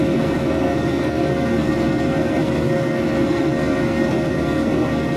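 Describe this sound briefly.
Boeing 737-800's CFM56-7B turbofan engines in flight, heard from inside the cabin by the wing: a steady, dense rumble with a few steady whining tones on top.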